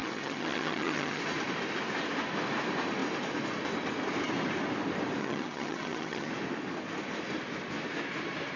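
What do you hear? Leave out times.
Freight cars of a BNSF train rolling past at close range, steel wheels clicking over the rail joints in a steady run.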